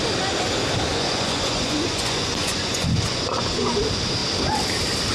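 Steady high insect chirring over quiet outdoor background, with faint distant voices briefly about halfway through.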